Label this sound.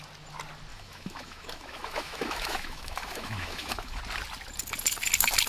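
creek water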